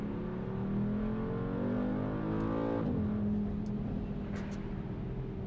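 Brabus 800 Black Ops twin-turbo V8, heard from inside the cabin, accelerating hard. The engine note climbs for about three seconds, drops sharply at an upshift, then holds steady.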